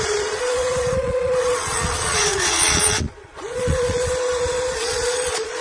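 Electric motors of a Huina RC excavator whining steadily as the boom and bucket work, the pitch sagging slightly now and then under load. The sound cuts out briefly a little over three seconds in, then starts again.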